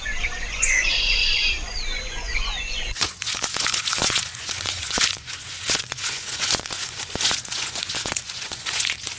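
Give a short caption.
Short bird chirps over a low steady hum.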